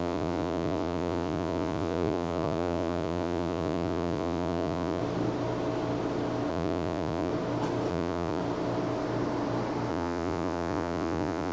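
Steady machine hum from running aquarium equipment: a low drone with a few held tones over a soft hiss.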